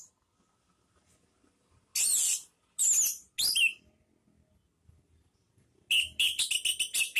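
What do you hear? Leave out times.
Orange-headed thrush singing.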